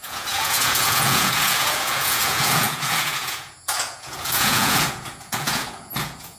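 Folding corrugated steel doors dragged shut along their track: a long metallic rattling rumble lasting about three seconds, then a second, shorter rattle about four and a half seconds in as the halves close. A few sharp clicks from the door latch follow.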